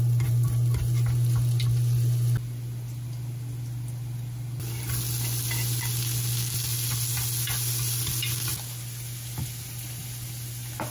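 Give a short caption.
Diced sweet potato sizzling in butter in a small square frying pan while being stirred with a wooden spatula.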